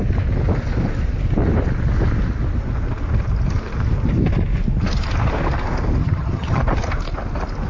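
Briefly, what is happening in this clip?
Heavy wind buffeting the microphone of a mountain bike descending a dirt trail at speed, mixed with the tyres rolling over dirt and gravel.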